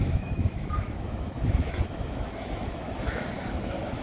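Distant diesel-hauled coal train approaching: a steady low rumble, loudest at the start, with a faint thin squeal in the first second or so.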